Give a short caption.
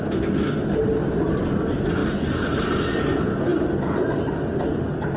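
New York City subway train running at speed, a loud, steady rumble and rattle of wheels on rails.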